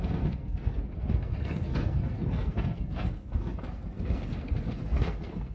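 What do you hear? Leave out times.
GAZelle van driving over a broken, potholed road, heard from inside the cab: a steady low engine and tyre rumble with frequent knocks and rattles as it jolts over the bumps.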